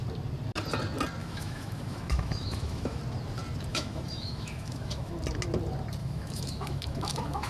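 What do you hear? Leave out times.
Scattered sharp clicks and taps of kitchen knives working on raw shrimp over a steel bowl.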